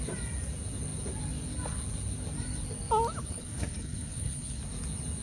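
A single short, clear animal call with a bending pitch about two and a half seconds in, over a steady low background rumble and a steady high-pitched whine.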